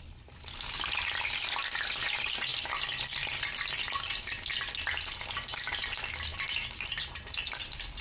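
Potato-and-methi gram-flour fritter (sharla) deep-frying in hot oil in a kadhai: a loud sizzle full of crackles that starts about half a second in as the mixture slides off a water-dampened spoon, then slowly dies down. The water on the spoon makes the oil spit.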